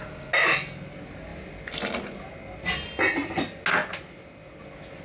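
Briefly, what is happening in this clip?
Kitchenware clinking and clattering against an aluminium pressure cooker as chopped raw mango pieces are tipped into cooked dal: about five separate sharp knocks.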